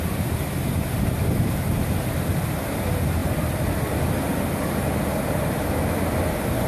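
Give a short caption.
Steel roller coaster train running along its track.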